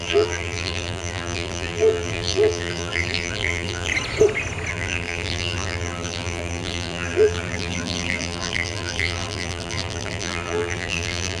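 Small birds chirping and tweeting in quick, scattered calls, over an insect's high, evenly pulsed trill, with a few short low notes among them.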